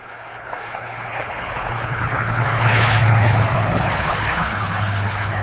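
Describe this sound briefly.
A road vehicle driving past.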